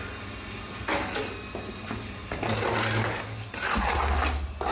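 Scraping and knocking of hands at work, ending in a hand tool scraping through wet cement mortar in a bucket, the loudest part, from about four seconds in.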